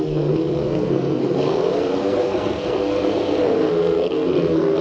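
Three speedway bikes' single-cylinder 500cc methanol engines revving hard at the start gate, then accelerating away from the start together, their pitch rising and falling.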